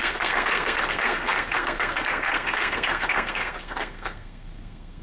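Audience applauding, a dense patter of claps that dies away about three and a half seconds in.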